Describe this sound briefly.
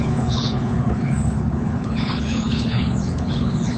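Birds chirping in short, scattered high calls over a steady low hum.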